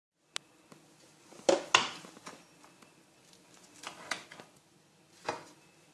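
Metal spatula knocking and scraping against a metal baking pan as a piece of baked chicken pie is cut and lifted out. Two loud clatters come about one and a half seconds in, a few lighter clinks around the middle, and one more near the end.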